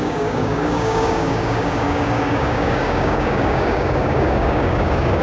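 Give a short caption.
Dirt late model race cars' V8 engines at racing speed on a dirt oval.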